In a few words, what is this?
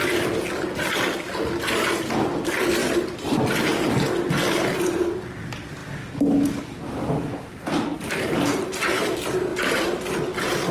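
hand milking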